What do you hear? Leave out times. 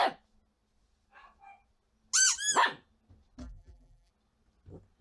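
Small Yorkshire terrier giving short, high-pitched play barks at a ball.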